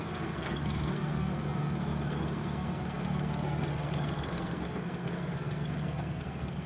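Engine of a lifted 1999 Jeep Cherokee XJ running at low revs with a steady low hum as the Jeep crawls slowly over boulders.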